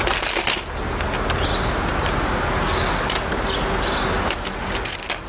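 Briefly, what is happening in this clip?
Songbirds chirping.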